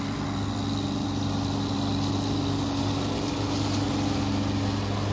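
A compact lawn tractor and the Cyclone Rake tow-behind leaf vacuum it pulls, whose own engine drives the vacuum, running steadily as the rig drives past. The engine sound swells slightly as it comes closest and eases a little near the end.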